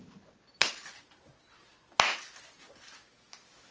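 Two sharp ceremonial hand claps, about a second and a half apart, each with a short ring of room echo: a Shinto-style prayer clap (kashiwade) to the deity of the rice paddy.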